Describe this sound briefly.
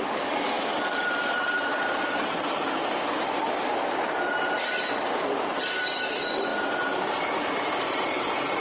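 Train rolling slowly over the rails, heard from on board through an open window: a steady rumble of wheels on track, with high-pitched wheel squeal coming and going on the curves.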